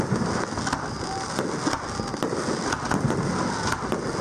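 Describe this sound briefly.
Fireworks finale: aerial shells bursting in a rapid, overlapping barrage of bangs and crackle, with no break.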